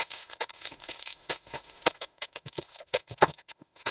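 A pack of green 18650 lithium-ion cells is pulled by hand out of a laptop battery's black plastic case, making dense irregular plastic clicks, rattles and rustles that thin out near the end.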